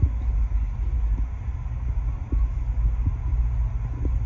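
A car running with a steady low rumble, with a few short knocks over it.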